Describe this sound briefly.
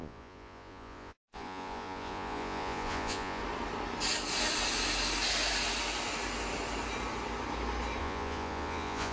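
Diesel-hauled commuter train standing at a station platform, its locomotive engine running with a steady low rumble.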